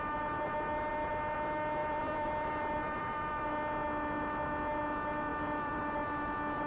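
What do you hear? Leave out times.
Sonicmodell AR Wing's electric motor and propeller, heard from the onboard camera in flight.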